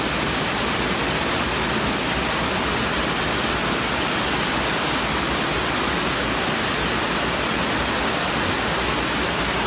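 Small woodland waterfall and the rocky creek cascading below it: a steady, even rush of water.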